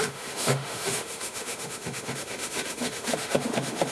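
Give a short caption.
Toothbrush scrubbing the metal rear I/O ports of a computer motherboard in quick back-and-forth strokes.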